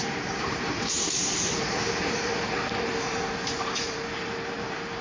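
A KAI CC 206 diesel-electric locomotive running light as it passes, its engine and running gear making a continuous steady noise with a held hum. There is a brief hiss about a second in and a few sharp clicks from the wheels on the rails.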